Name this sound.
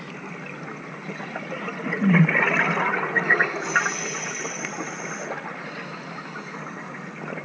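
diver bubbles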